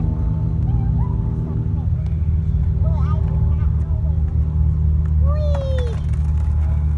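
Skateboard wheels rolling on concrete, a steady low rumble, with a separate steady hum that stops about a third of the way in.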